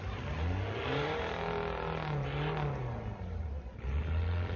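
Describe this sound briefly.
Off-road jeep's engine revving hard under load as it drives through a mud pit and up the bank.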